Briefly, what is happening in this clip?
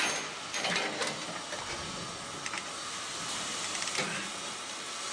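Metal-shop noise of angle grinding and arc welding.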